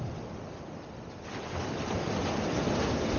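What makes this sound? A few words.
wind and waves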